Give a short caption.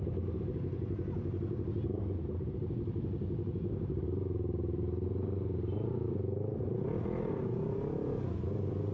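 Motorcycle engine running under way, heard from on board, its pitch rising and falling several times as the rider speeds up and eases off, over a steady low rumble.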